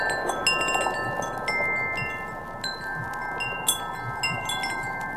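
Chimes ringing: many small, high, bell-like strikes at irregular moments, each note ringing on and overlapping the others, over a steady low rushing hiss.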